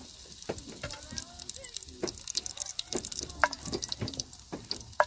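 Pieces of meat frying in hot oil in a pan, sizzling with a steady high crackle and sharp pops, alongside clicks of a knife cutting on a plate.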